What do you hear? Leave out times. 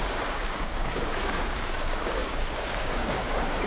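Sea water splashing and churning as a group of southern right whales roll together at the surface, over a steady low rumble.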